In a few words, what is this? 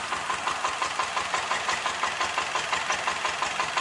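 birds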